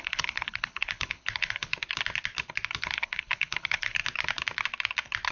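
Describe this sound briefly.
Fast, continuous typing on an FNK Origin 65A keyboard with Eclair Orange linear switches, plate foam and a tape mod. There are brief pauses a few times.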